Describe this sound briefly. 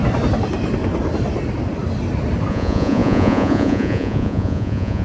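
Intermodal freight train's double-stack container cars and trailer-carrying flatcars rolling past.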